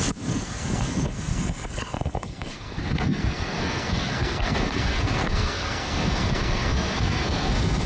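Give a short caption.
Wind buffeting the microphone in gusts, over the rush of ocean surf.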